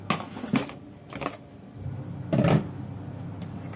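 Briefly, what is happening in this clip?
Plastic containers and bowls being knocked and set down on a stainless-steel sink counter: a handful of separate clatters.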